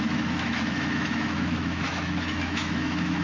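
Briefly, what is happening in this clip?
Case backhoe's diesel engine running steadily under light load while the hoe bucket works, with scattered light clicks and scrapes of the bucket moving through gravel and dirt.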